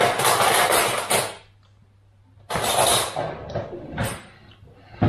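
A kitchen cutlery drawer being rummaged: cutlery rattling and clattering for about a second and a half as a spoon is picked out, then a second shorter burst of drawer and cutlery noise about two and a half seconds in, followed by a few lighter knocks.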